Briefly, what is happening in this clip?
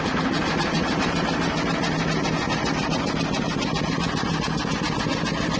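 Small single-cylinder petrol engine running steadily at a constant speed, driving a soybean dehulling machine.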